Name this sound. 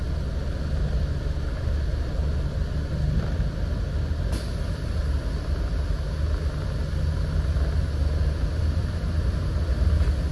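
bus engine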